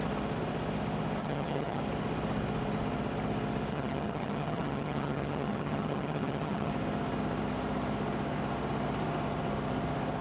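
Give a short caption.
Motor launch's engine running steadily as the boat cruises along the river, with water and wind noise.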